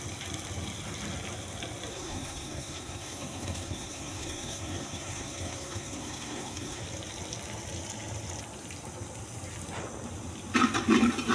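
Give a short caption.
Sliced onions frying in oil in a large metal pot, a steady sizzle.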